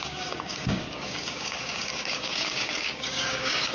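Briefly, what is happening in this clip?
Sheet of paper rustling and crinkling as it is folded and creased by hand.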